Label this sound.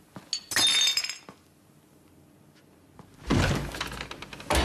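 thumps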